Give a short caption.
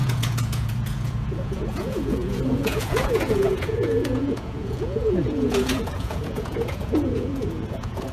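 Domestic buchón pouter pigeons cooing, low wavering coos repeated over and over, with a few light clicks.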